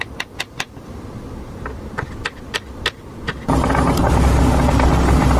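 Kitchen knife chopping cucumber on a wooden cutting board: two quick runs of sharp taps. About three seconds in it gives way to a pot of noodles and vegetables at a rolling boil, a steady bubbling hiss.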